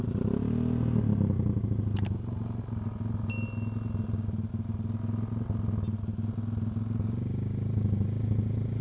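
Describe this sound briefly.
Honda Tiger motorcycle's single-cylinder engine running while it is being tuned.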